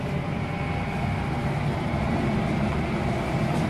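Steady hum and rushing air of laboratory ventilation and running instruments, with a faint high steady whine above it.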